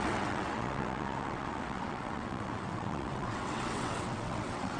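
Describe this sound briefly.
Road traffic passing.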